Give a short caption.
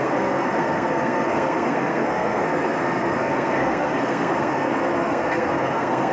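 Steady cabin noise inside an Airbus A320neo in flight: an even rush of engine and airflow from the Pratt & Whitney geared turbofans, with a steady whining tone over it.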